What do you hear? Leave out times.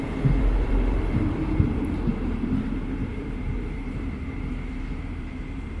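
A train rolling past: a low rumble with irregular wheel knocks on the rails that slowly fades, with a faint steady high whine underneath.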